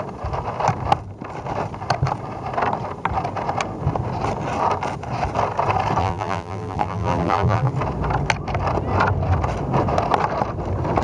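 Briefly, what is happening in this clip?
Wind buffeting the microphone of a panoramic camera hung from a tethered balloon, with frequent clicks and knocks as the swinging payload rattles.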